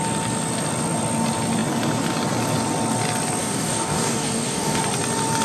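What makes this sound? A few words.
ambient noise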